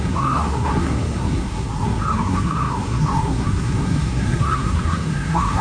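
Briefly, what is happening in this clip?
Zebra dove (perkutut) cooing: repeated phrases of soft, quick staccato coos and trills, over a steady low background rumble.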